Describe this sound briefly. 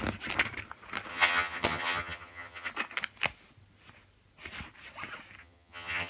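A ferret burrowing into a black fabric bag.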